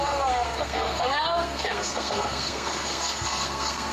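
A woman's voice making drawn-out exclamations that slide down and then sweep up in pitch, followed by quieter talk.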